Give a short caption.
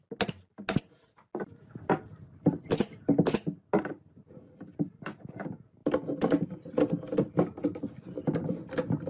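Sharp clicks of a pneumatic brad nailer firing into pine boards, in single shots and quick runs. Between them come knocks and rubbing as the wood pieces are handled and clamped.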